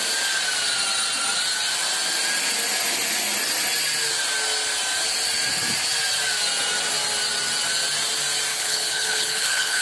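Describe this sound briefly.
Electric wall-putty sanding machine (round-head drywall sander with a dust-extraction hose) running against a puttied wall. It makes a steady, high-pitched motor whine over a sanding hiss, dipping slightly in pitch now and then as it is worked over the surface.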